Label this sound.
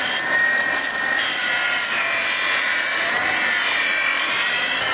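surface grinder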